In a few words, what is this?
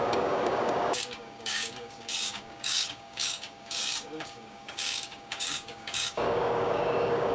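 ratchet wrench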